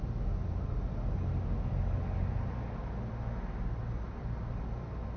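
Steady low rumbling hum of background noise, with no distinct events.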